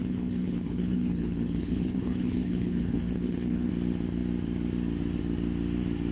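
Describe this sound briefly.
2006 Honda CBR1000RR's inline-four engine idling steadily.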